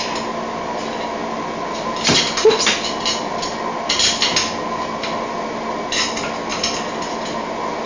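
A kitten scrambling on a kitchen chair: scattered light knocks and clattering claw clicks, the loudest cluster about two and a half seconds in and another about four seconds in, over a faint steady hum.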